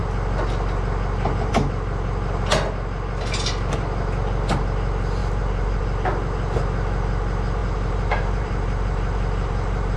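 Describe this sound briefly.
Pickup truck engine idling steadily while a trailer is hitched to it.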